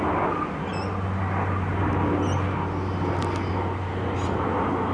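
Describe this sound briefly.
Steady low outdoor rumble with a few short, high bird chirps scattered through, about four of them.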